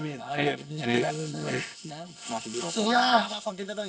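Men talking to each other, one voice going higher in pitch about three seconds in.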